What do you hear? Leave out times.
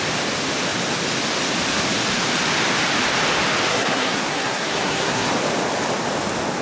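Sea surf.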